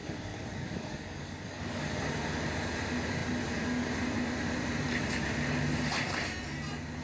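Diesel engine of a material-handling excavator running under hydraulic load as it swings its grapple claw, the engine hum rising in pitch about two seconds in and wavering after that. A few short crackles sound around five to six seconds in.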